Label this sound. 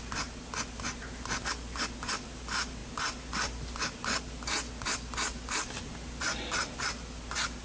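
fountain pen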